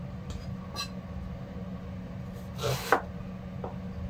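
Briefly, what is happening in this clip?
A chef's knife cutting long purple eggplant on a wooden cutting board: irregular knocks of the blade striking the board, with some rubbing and handling of the cut pieces, over a steady low hum.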